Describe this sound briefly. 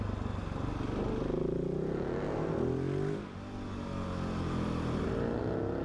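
Mercedes C63 AMG's V8 exhaust revving and accelerating, its pitch rising and falling several times, heard over the steady running of a Husqvarna 701 supermoto's single-cylinder engine and road noise from the following bike.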